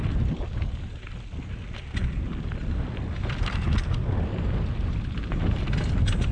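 Wind buffeting the microphone during a fast mountain-bike descent on a dirt trail, a heavy gusty rumble that eases briefly about half a second in. Scattered sharp clicks and rattles from the bike and tyres going over bumps come in clusters.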